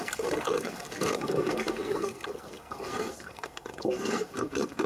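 Water sloshing and gurgling in a wooden hot tub as the bathers duck fully under the surface, in irregular uneven surges.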